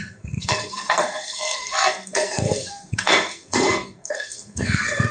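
A perforated steel skimmer scraping and stirring split black urad dal around a stainless steel kadai: uneven metal-on-metal scrapes with the lentils rattling, about two strokes a second. The freshly washed dal is still damp and drying out as it roasts.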